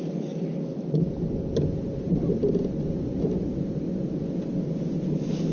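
Muffled, steady low rumble on a bass boat's deck, picked up by a bow-mounted camera. A deeper rumble comes in about half a second in, and there are a few light knocks.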